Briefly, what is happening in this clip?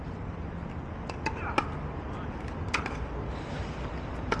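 Pickleball rally.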